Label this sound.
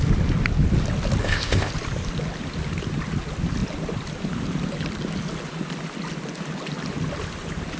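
wind and water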